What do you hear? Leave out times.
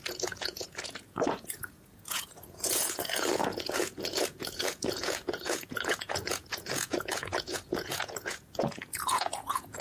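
Close-miked crunching and chewing of crispy grilled stuffed daechang (beef large intestine), dense crackling bites with a few sharper crunches standing out.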